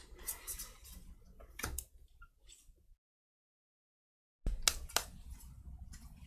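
Scattered light clicks and rustles of trading cards and pack wrappers being handled on a table. The sound cuts out completely for about a second and a half in the middle.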